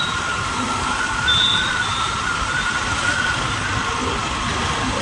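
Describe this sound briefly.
Motorcycle running along at a steady speed, heard from the rider's position, with a steady high whine and a low rumble throughout.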